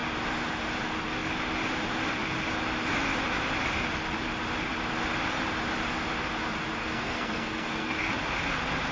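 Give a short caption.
Jet ski engine running at a steady cruise, with a constant rush of water.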